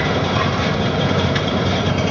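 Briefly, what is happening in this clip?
Heavy demolition machinery's diesel engine running steadily, with a constant mechanical hum.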